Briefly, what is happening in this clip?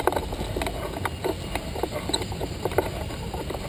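Steady low wind rumble on a hang glider's frame-mounted camera, with irregular light knocks and rattles as the glider is walked across the sand.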